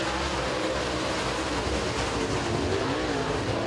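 A pack of dirt super late model race cars running together at racing speed. The engines overlap in a dense, steady drone, their pitch rising and falling as the cars come through the turns.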